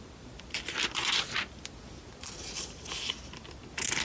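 Thin Bible-paper pages being turned and handled, crinkling in several short rustles.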